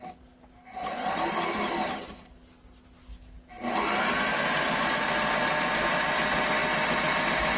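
Electric sewing machine running to sew a long, maximum-length tack stitch: a short run of about a second and a half, a pause, then a longer steady run that stops suddenly near the end.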